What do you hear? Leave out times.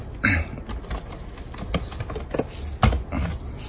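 Irregular light plastic clicks and taps, about seven in all, as a small plastic RC car is handled and its parts are fingered.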